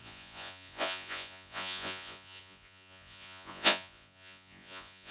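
Folding bamboo lap table being handled and opened out: scattered wooden clacks and knocks as its legs are swung out, with the sharpest knock about four seconds in.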